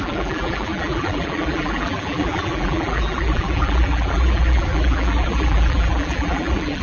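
Steady trickle of running water, with a low rumble that grows louder about three and a half seconds in.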